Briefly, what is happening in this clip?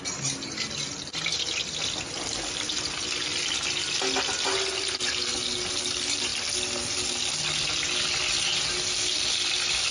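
Pointed gourd (parwal) pieces sizzling in hot oil in a steel kadai.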